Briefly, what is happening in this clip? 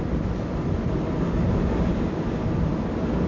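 Wind buffeting the microphone aboard a moving boat: a steady, rumbling rush, mixed with the boat's own running noise and water.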